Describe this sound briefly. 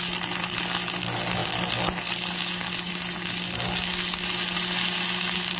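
Stick-welding arc from a Lincoln AC-225 AC welder crackling steadily as a bead is run on the steel plow mounting bracket.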